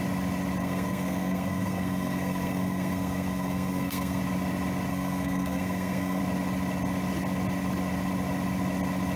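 A steady mechanical hum at an even level, with a single short scissors snip about four seconds in.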